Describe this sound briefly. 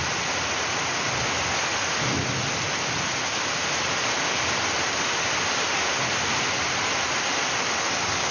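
Heavy rain pouring down, a dense steady hiss on the gravel yard and the corrugated roof overhead, with low rumbles of thunder rolling in several times.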